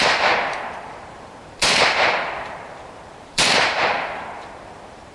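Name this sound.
pistol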